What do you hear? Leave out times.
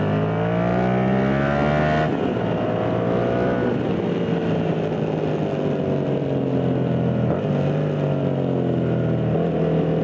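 Yamaha MT-07 parallel-twin engine with an aftermarket MIVV GP carbon exhaust, heard on board while riding. The pitch climbs and drops several times as the bike accelerates, changes gear and rolls off the throttle for corners.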